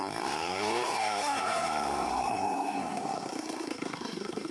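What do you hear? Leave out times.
Two-stroke chainsaw at full throttle, ripping lengthwise along a mahogany log.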